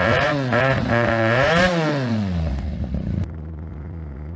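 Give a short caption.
Motorcycle engine revved several times.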